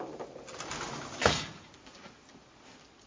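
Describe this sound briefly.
A raccoon dabbling its paws in a plastic bucket of water on a wooden deck, splashing and knocking the bucket.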